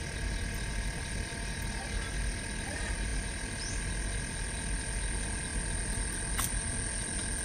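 Frogs calling in a steady night chorus over flooded fields, with a continuous high drone above and a low rumble underneath; a single sharp click about three-quarters of the way through.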